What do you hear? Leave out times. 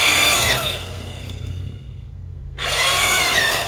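Power drill turning a garden auger bit to bore planting holes in soil.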